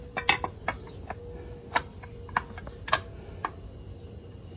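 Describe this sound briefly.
Irregular light clicks and taps of a brake caliper cover knocking against the brake caliper as it is worked by hand into place.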